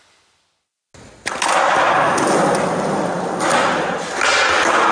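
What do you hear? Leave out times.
Skateboard wheels rolling with the board knocking and thudding on ramp and floor, including several sharp impacts.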